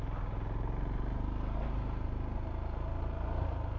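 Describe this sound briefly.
Motorcycle engine running steadily at low speed while riding a rough off-road trail, with a few short knocks along the way.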